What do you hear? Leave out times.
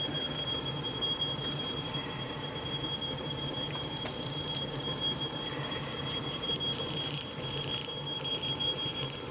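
Smoke alarm sounding a continuous high-pitched tone, set off by a newly installed Ruud 80+ gas furnace burning off its manufacturing oil, over the steady hum of the running furnace.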